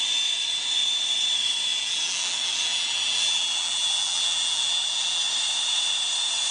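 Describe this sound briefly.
Brazing torch flame heating a copper refrigerant line joint: a steady hiss with a continuous high whistle.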